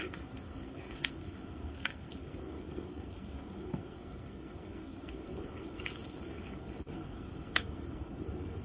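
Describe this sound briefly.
Scattered small clicks and taps of cream plastic keychain-puzzle pieces being set down and handled in gloved fingers.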